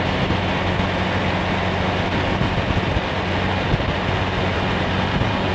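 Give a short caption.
Steady riding noise from a Honda Scoopy i scooter on the move: wind rushing over the camera's microphone, with the scooter's small single-cylinder engine humming evenly underneath.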